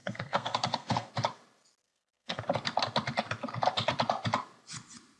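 Computer keyboard typing: two quick runs of keystrokes about a second apart, then a few last taps near the end.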